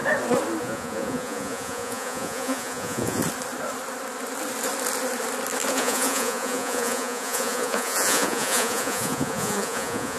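A swarm of honeybees buzzing steadily around a cardboard box set on a hive as the swarm is being hived. A sharp knock about half a second in and a few lighter clicks later.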